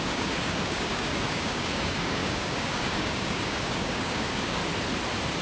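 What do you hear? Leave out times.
Small forest waterfall, a creek cascading steeply over rocks, giving a steady, even rush of water that does not change.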